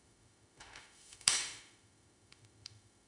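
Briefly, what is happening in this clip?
Light plastic clicks and taps as small toy makeup cases and a metal spatula are handled.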